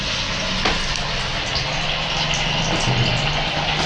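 Sabudana cutlets deep-frying in hot oil in a kadhai: a steady sizzle with a few sharp crackles, louder near the end.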